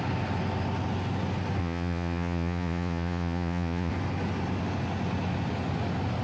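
Asphalt milling machine and other heavy road-work machinery running, a loud steady diesel drone with a strong low hum.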